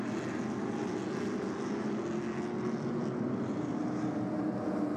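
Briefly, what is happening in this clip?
A pack of SK Modified race cars running at racing speed around the oval, several engines at once.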